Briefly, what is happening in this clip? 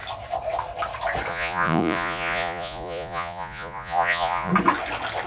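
A toothbrush scrubbing teeth: a rapid, scratchy brushing noise through a foamy mouth.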